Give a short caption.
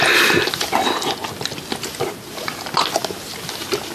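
A boxer bitch licking and nuzzling her newborn puppy: soft wet licking and smacking sounds with scattered small clicks.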